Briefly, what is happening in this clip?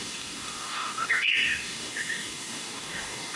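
Small birds calling now and then.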